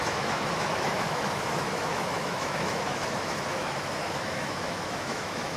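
Wheels of a 7¼-inch gauge miniature railway goods train rolling past on steel track: a steady rumble with occasional light clicks.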